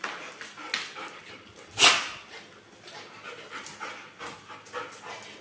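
A small dog panting in quick, rhythmic breaths, with one short, loud noisy burst about two seconds in.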